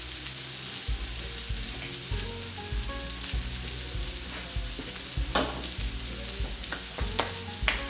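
Steady kitchen hiss, with a few light clicks and taps of utensils from about five and a half seconds in, as salt is spooned from a wooden salt box into a mixing bowl.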